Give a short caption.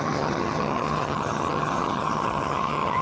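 Handheld gas blowtorch burning with a steady hiss, with a faint high steady tone in it, as its flame singes the pin feathers off a plucked peacock carcass.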